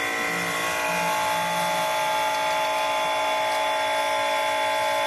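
Steady machine whine with several constant pitches, unchanging throughout, from workshop equipment running.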